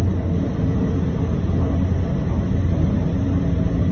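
Steady low rumble of a passenger train running along the line, heard from inside the carriage.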